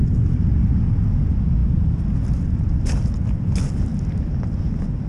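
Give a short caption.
Strong wind buffeting the microphone over the wash of ocean surf, with scattered crunches of wet beach pebbles.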